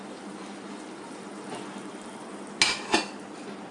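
Aluminium lid set onto an aluminium cooking pan: two quick metallic clanks about three seconds in, over the steady hiss of the pan simmering on a gas burner.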